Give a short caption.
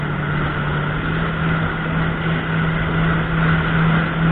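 Jet ski engine running at cruising speed over a wash of water noise.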